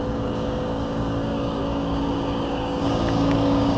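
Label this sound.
machinery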